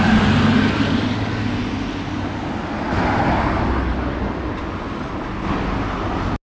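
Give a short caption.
Road traffic: cars driving past on a street.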